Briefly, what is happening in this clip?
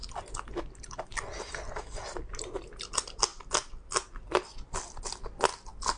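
Close-miked eating of a spicy raw marinated prawn dish: dense, irregular crunching and cracking of prawn shell with wet biting and chewing.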